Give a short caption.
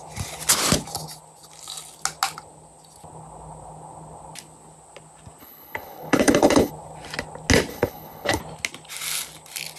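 Hard plastic toy containers being handled and opened over a tray of slime.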